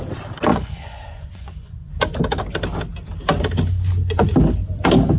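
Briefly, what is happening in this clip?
Irregular knocks and clatters of gear being handled against a canoe's gunwale.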